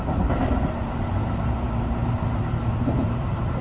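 Electric commuter train running, heard from inside the carriage: a steady rumble of wheels and running gear, with a low steady hum through most of it.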